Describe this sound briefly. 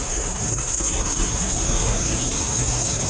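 Steady, high-pitched chorus of insects, with a low rumble under it.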